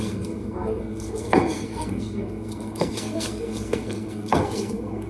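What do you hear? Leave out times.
Chef's knife slicing through smoked chicken breast on a wooden cutting board.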